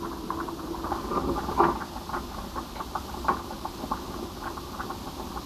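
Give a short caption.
A pot of potatoes boiling hard on an electric hotplate: a steady bubbling full of small irregular pops and patter. A few louder knocks of a utensil against the enamel pot.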